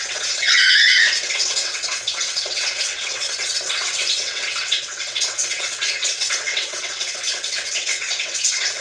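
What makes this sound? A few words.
parrot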